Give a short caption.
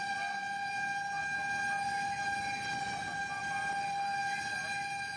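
A fire truck's siren holding one steady, unwavering tone, with the truck's engine and road noise underneath.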